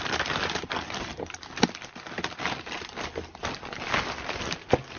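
A plastic mailer bag rustling and crinkling as it is handled and opened by hand, with a few sharp knocks, the loudest about two seconds in and again near the end.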